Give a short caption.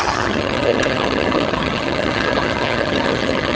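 Outdoor ambience of a steady rushing noise like flowing water, changing abruptly several times with the scene cuts.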